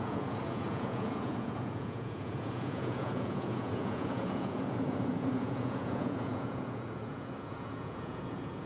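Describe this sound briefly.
Freight train hauled by an ET41 electric locomotive passing close by.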